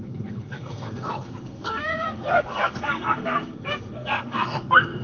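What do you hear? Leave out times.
Several dogs yipping and barking, with high whimpering yelps, over a steady background noise.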